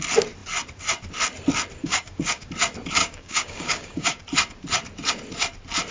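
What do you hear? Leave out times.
Threaded locking ring of a fishing rod's screw reel seat being twisted tight by hand to clamp a spinning reel's foot in place.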